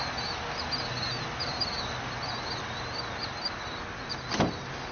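A car door latch clicking open once, sharply, about four and a half seconds in: the driver's door of a 2016 Buick Encore. Under it runs a steady background rumble, with a bird chirping repeatedly until shortly before the click.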